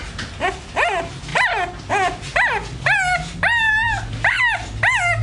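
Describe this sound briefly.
A 13-day-old boxer puppy crying while held: a quick run of short, high squealing cries, most falling in pitch.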